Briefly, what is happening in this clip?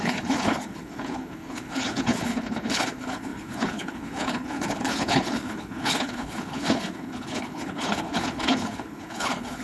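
HİDROMEK backhoe loader's diesel engine running steadily under work.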